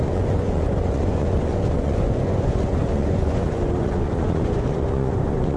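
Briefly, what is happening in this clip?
Motorcycle engine running hard at high speed with steady wind rush.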